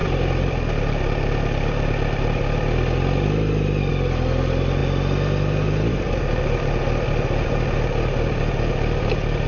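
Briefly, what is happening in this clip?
Kawasaki Z900RS inline-four engine running through its stock exhaust while the bike is ridden at low speed.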